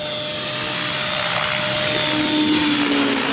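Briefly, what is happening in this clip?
Thunder Tiger Raptor E720 electric RC helicopter in flight: a motor whine of several steady tones over rotor noise.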